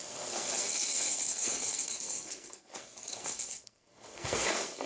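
Golden Grahams cereal squares pouring out of the box's plastic liner into a ceramic bowl, a dry rattling hiss of pieces hitting the bowl. The pour breaks off about three and a half seconds in and comes again in a short burst near the end.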